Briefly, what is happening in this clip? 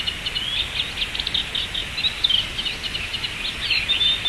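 Small birds singing continuously in rapid, high-pitched chirps and trills.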